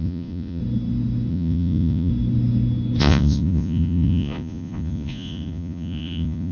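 A faint steady low hum, broken by one sharp click about halfway through and a few lighter clicks after it; the hum drops away soon after the first click.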